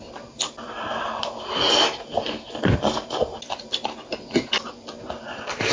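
Close-miked biting and chewing of crispy fried pig tail: scattered crunches and crackles, with one sharp loud crack about two and a half seconds in.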